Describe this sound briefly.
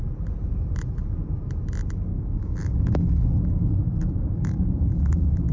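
Inside a moving car's cabin: the steady low rumble of tyres and engine on a rough paved road.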